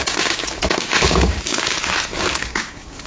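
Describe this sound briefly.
White gym chalk blocks being crushed and crumbled in bare hands: a dense, continuous run of crunches and crackles as chunks snap and grind into powder.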